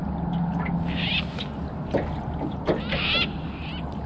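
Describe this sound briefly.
Water lapping against a boat's hull in small irregular clicks and splashes over a low steady hum.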